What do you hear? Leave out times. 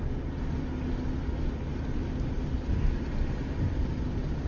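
Steady low road and engine rumble heard inside a moving car's cabin.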